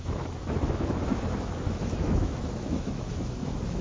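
Heavy rain falling with low rumbling thunder, a dense steady noise with a deep rumble underneath.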